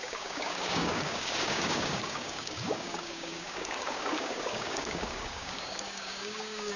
prise de son pour le tournage de signature au large de saint gilles ile de la reunion